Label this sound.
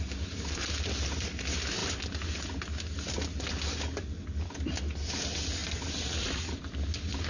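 pouring water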